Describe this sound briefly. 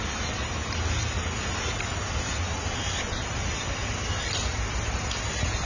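Steady, even hiss with a low rumble underneath and a few faint ticks; no animal calls stand out.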